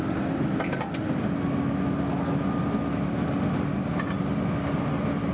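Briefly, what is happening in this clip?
Drill rig's engine and drilling mechanism running steadily while drilling a monitoring-well hole. The engine's pitch and load shift a few times.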